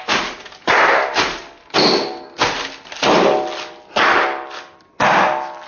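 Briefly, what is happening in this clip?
Bubble-wrap packaging popping under foot.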